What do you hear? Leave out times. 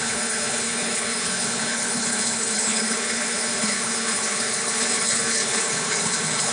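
SJRC F22S quadcopter hovering on a low-voltage battery, its motors and propellers giving a steady, even whine.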